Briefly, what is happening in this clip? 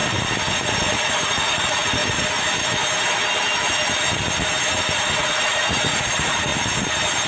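Sawmill band saw cutting lengthwise through a hard, dry bengkirai (yellow balau) log: a steady sawing noise with a high ringing whine from the blade.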